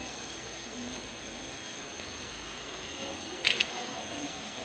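Steady high-pitched insect drone over a hiss of forest background, with two short sharp clicks close together about three and a half seconds in.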